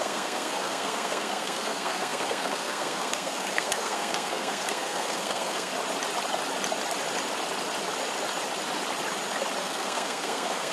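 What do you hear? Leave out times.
Steady rushing of a flowing river.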